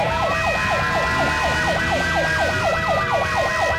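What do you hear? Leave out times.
Several ambulance sirens sound together.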